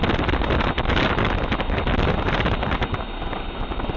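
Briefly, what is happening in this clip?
Steady loud rushing and rumbling of a moving vehicle heard from on board, with wind buffeting the microphone.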